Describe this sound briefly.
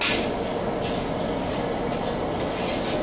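Steady roar of a commercial kitchen's extraction hood and wok range.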